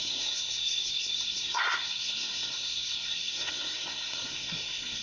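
Steady, high-pitched insect chorus with a fast, even pulse. About two seconds in there is one short, high call, and faint voices can be heard under it.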